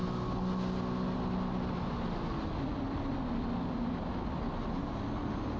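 Jet ski engine running at a steady high speed, then easing off about two and a half seconds in, leaving mostly the rushing of water and wind.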